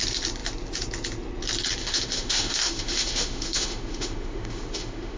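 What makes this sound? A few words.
card pack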